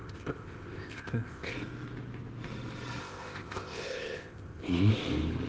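Soft scraping and rustling as the plastic top cover of a Mamibot robot vacuum, with its circuit board and wires, is handled and lowered back onto the base, over a steady low hum.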